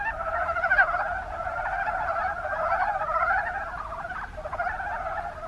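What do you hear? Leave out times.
Mountain brown frogs (Rana ornativentris) calling in a dense chorus: many short calls overlap without a break.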